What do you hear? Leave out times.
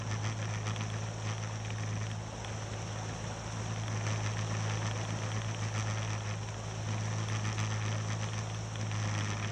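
Outboard motor of a rigid inflatable boat running steadily at low cruising speed, a constant low drone, over a haze of water and wind noise.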